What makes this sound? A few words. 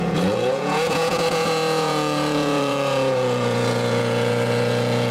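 fire pump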